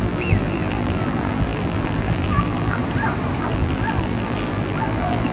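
Scattered short bird calls, brief chirps and whistles heard here and there, over a low steady rumble.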